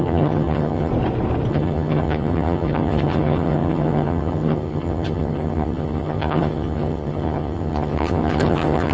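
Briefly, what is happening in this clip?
Vehicle driving along a narrow, bumpy road: steady engine and road rumble, with sharp rattles and knocks from bumps.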